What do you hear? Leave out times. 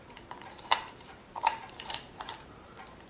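Scattered light metallic clicks and clinks as the steel hub shell of a Fichtel & Sachs Pentasport five-speed hub is slid onto its greased internal gear and brake assembly and turned by hand to seat it.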